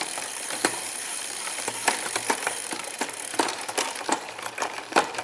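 Bicycle chain running through the rear derailleur and over the cassette as the cranks are turned in the stand, a steady whir with scattered clicks as the gears are shifted through to check the indexing.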